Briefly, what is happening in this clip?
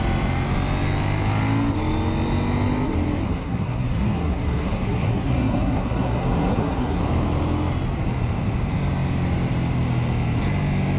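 KTM 790 Duke's parallel-twin engine heard on board while riding. The engine note rises and falls repeatedly as the rider accelerates, rolls off and shifts down from sixth to third gear.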